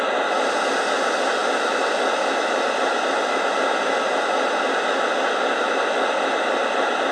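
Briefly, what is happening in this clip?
Sound decoder of a Hornby Class 56 model diesel locomotive playing its standing engine sound through a small slab speaker: a steady, hissy engine noise with no deep rumble.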